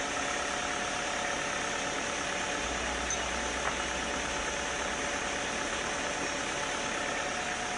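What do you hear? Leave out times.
Band sawmill running steadily, its blade cutting through a young teak log over the drone of the mill's engine.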